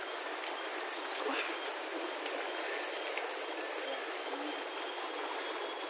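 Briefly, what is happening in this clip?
Steady rushing of stream water along a forest trail.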